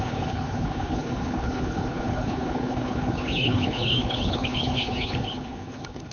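Steady engine idling hum, with a run of quick bird chirps about halfway through; the hum fades near the end.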